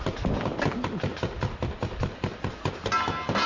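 Many people clapping and banging together, a dense, uneven clatter of sharp claps and strikes, about five or six a second. About three seconds in, a ringing metallic tone joins in.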